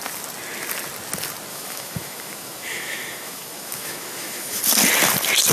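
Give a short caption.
Footsteps of a person walking slowly over a forest floor of needles, twigs and deadwood, with irregular crunches and snaps and conifer branches brushing past.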